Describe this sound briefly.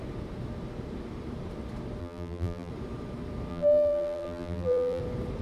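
Airliner cabin noise, a steady low drone, with the seat-belt sign's two-tone chime.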